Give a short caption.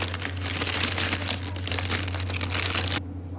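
Packaging crinkling and rustling as a plastic-wrapped package is pulled out of a crinkled paper mailer.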